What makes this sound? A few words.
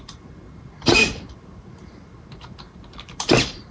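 servo motor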